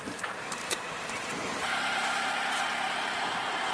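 A road vehicle's engine running steadily, setting in about two seconds in, with a brief click about a second in.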